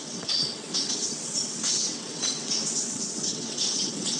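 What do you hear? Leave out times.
A baby's toy rattle being shaken and knocked about in irregular bursts, with a few sharp clicks and bright little jingling tones, heard off an old cassette tape over a steady tape hiss.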